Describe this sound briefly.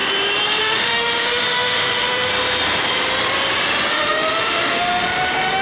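Boeing 777's GE90 turbofan engines spooling up to takeoff thrust.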